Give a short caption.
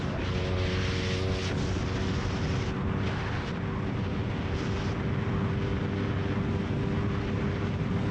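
Suzuki Raider 150 Fi motorcycle engine running at high revs at a steady speed on the open road, with wind rush over the microphone.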